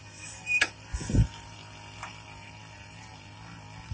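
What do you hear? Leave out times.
Backpack brush cutter engines running steadily, faint, as the workers cut grass.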